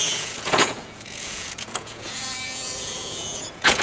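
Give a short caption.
Low steady hum of a Cat 797B mining haul truck standing with its engine running. Several sharp knocks and thumps are the loudest sounds.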